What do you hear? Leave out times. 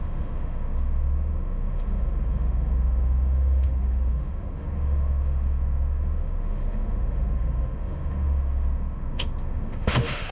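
Heavy truck diesel engine, the Scania S500's, running with a deep rumble heard inside the cab, swelling and easing in slow waves.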